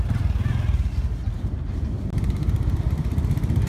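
Engine running close by with a low, steady, pulsing rumble, joined a little past halfway by a fast, fine rattle that stops near the end.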